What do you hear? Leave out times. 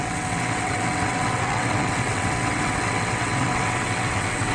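CKE 18-inch, 185 W exhaust fan running steadily: an electric motor hum with a constant whine and airflow noise.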